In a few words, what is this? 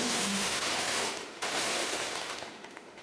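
plastic bag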